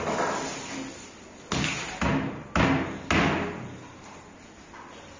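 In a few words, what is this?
cabinet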